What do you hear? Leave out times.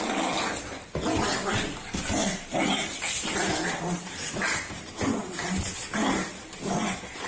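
A Shih Tzu and a French Bulldog growling as they wrestle in play.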